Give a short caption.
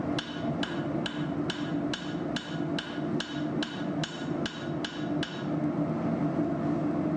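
Blacksmith's hand hammer forging hot steel held in tongs on an anvil.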